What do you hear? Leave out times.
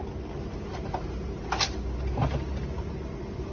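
Plastic parts of a Canon inkjet all-in-one printer being handled: a few short clicks and knocks as the scanner unit is moved and the top cover is lowered, over a steady low hum.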